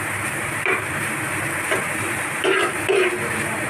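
Metal spoon stirring chopped onion, capsicum and tomato in a frying pan on low flame, the vegetables sizzling gently underneath. Several scrapes and knocks of the spoon against the pan, the loudest two coming about three-quarters of the way through.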